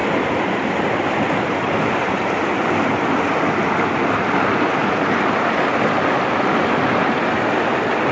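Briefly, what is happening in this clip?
Fast, rocky mountain stream rushing over boulders: a steady, even rush of water.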